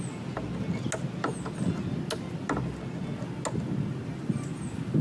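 Hand wire cutters snipping off nail points that poke through a wooden board: a string of sharp clicks at irregular spacing, about one a second.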